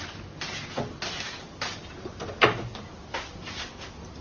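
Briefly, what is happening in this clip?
Irregular short knocks, clicks and scrapes of handling against wooden cabinetry and a metal wrench.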